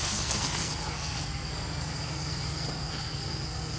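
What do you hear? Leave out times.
Insects droning steadily outdoors in two high, even tones, over a low steady hum.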